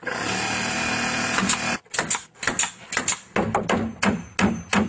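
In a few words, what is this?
hammer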